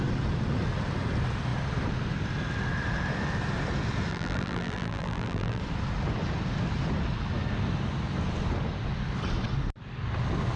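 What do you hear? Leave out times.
Steady road traffic noise with a heavy low rumble.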